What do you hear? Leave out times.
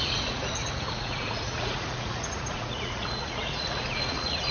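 Steady rush of stream water.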